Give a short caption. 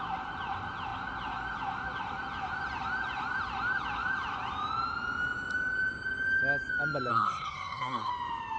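Ambulance siren over city traffic noise.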